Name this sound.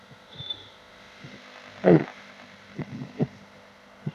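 electrical hum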